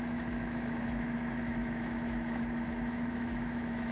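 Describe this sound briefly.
Rice combine harvester's engine running at a steady speed, with a constant hum.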